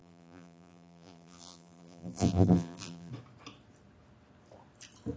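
Close-up eating sounds of a person biting and chewing food taken by hand. The sounds are mostly faint, with a loud cluster of bites and chews about two seconds in and a smaller cluster near the end.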